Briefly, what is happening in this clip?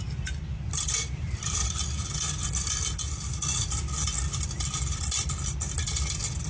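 Treble fishing hooks clinking and scraping against a glass dish as they are tipped in and stirred.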